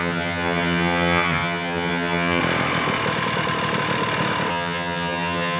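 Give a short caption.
Enduro dirt bike engines revving hard on a steep rocky climb, the pitch rising and falling again and again as the throttle is blipped.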